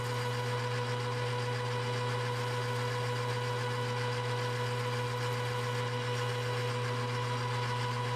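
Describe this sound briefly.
Jet metal lathe running at a steady speed, a constant hum that holds one pitch throughout.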